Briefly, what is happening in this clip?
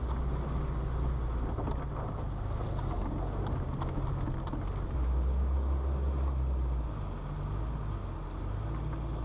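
Land Rover Defender engine running steadily as it climbs a rough, wet gravel and rock track, with a low drone.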